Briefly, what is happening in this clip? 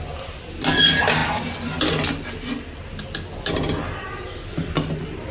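Steel wire strainer clinking and scraping against a metal pot and a steel plate as boiled potato pieces are scooped out and tipped onto the plate: a run of separate clinks and short clatters.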